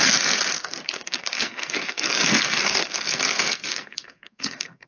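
A dense crinkling crackle that thins out about three and a half seconds in, then a few sharp clicks of orange clear glue slime as a hand grabs and squeezes it, the loudest click near the end.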